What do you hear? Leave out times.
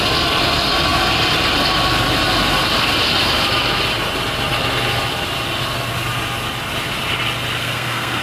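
Freight train passing, led by Union Pacific and CSX diesel locomotives.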